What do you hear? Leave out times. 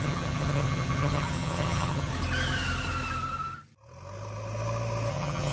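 A diesel-like engine running steadily at a low pitch, a sound laid under the toy loader footage.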